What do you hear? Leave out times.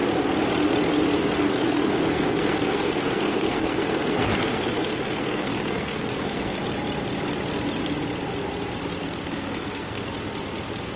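2019 Ram 5.7-litre Hemi V8 (EZH) idling steadily, heard up close in the engine bay.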